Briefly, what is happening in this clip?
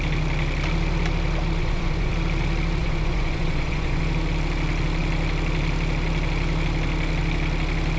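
Bobcat E10 mini excavator's diesel engine running steadily while the hydraulic boom offset is worked, with a thin steady whine over the engine note.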